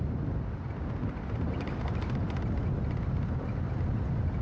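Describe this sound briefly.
Steady wind rumble on the microphone over city street and traffic noise.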